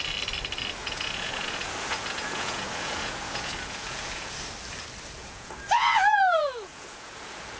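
Wind and sea rushing past a sailboat under sail, with a loud whooping cheer about five and a half seconds in that jumps up and then falls away in pitch.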